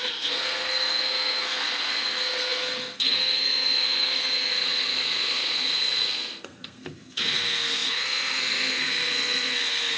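Cordless drill with a tile drill bit boring into ceramic wall tile, running steadily with a high whine. It stops for under a second about six and a half seconds in, then starts drilling again.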